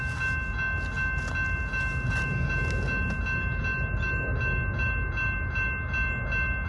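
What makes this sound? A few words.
crossing bell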